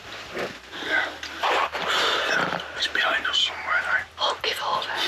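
Speech: a woman talking softly, close to the microphone, over a faint steady low hum.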